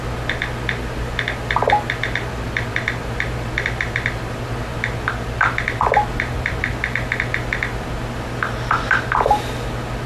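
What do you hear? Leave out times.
Computer keyboard being typed on in bursts of quick clicks.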